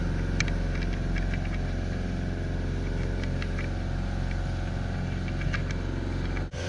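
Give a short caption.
Charter fishing boat's inboard engine running steadily, heard from on board.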